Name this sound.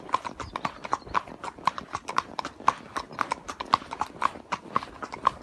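horse hooves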